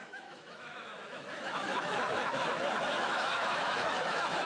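Studio audience laughing: the laughter starts low and swells up over the first two seconds, then carries on loud.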